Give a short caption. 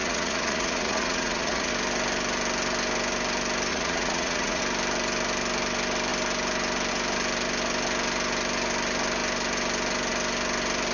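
Film projector running.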